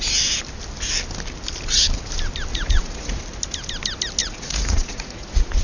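Small birds at a feeder: a few short harsh bursts, then two quick runs of down-slurred chirps, among scattered small ticks.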